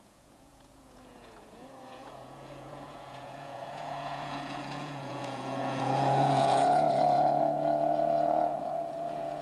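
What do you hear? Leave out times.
Volkswagen Golf Mk2 rally car's engine running hard at high revs on a gravel stage.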